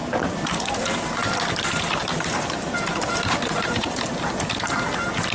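Typing on a computer keyboard: a run of quick, irregular key clicks as an email address is entered.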